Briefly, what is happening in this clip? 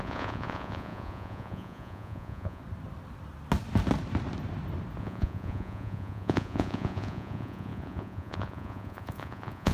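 Aerial firework shells bursting in a sustained barrage.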